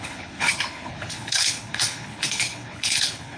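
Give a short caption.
Irregular sharp clicks and light taps of the mini flour mill's metal lid and grinding-stone parts being handled and fitted together.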